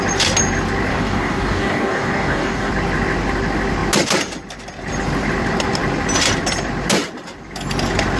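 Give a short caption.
Armored Humvee's diesel engine and drivetrain running steadily while the vehicle moves, with knocks and rattles scattered through. The noise drops away briefly several times.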